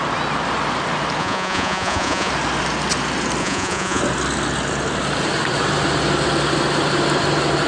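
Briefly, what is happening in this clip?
The supercharged 4.2-litre V8 of a 2006 Range Rover idling quietly at the rear and exhaust, a low steady hum mixed with outdoor traffic noise.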